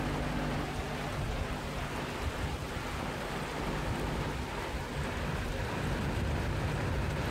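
Rain falling steadily: a faint, even hiss, a little louder from about six seconds in.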